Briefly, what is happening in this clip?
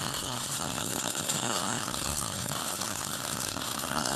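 MIG welding arc on thin-wall 1/16 inch mild steel square tubing.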